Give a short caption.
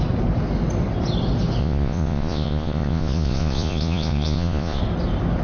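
Birds chirping.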